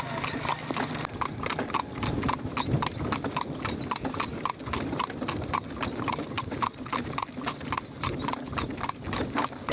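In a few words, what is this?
horse hooves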